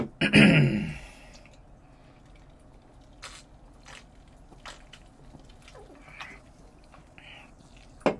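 Close-miked eating sounds: quiet chewing and swallowing with scattered small mouth clicks, and sips from a soda can about four seconds in. A brief vocal sound comes just after the start.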